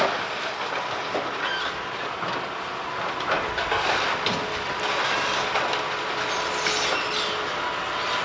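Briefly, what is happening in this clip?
A hydraulic excavator demolishing a brick and timber building: the engine running under load under repeated crashes of falling masonry and splintering wood, with a thin whine coming and going.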